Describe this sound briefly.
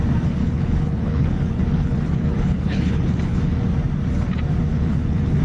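Steady low cabin rumble inside a Boeing 787-9 airliner at the gate during boarding, with a faint steady hum, the sound of the cabin air-conditioning and ventilation. A murmur of passenger chatter and a few light clicks sit over it.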